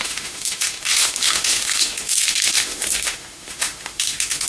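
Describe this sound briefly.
Wrapper of a 2015 Panini Diamond Kings baseball card pack crinkling and crackling in the hands as it is pulled from the box and torn open.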